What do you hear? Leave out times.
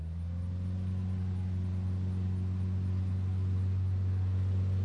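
Super Decathlon's four-cylinder Lycoming engine and propeller at full takeoff power.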